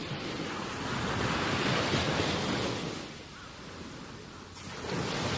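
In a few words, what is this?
waves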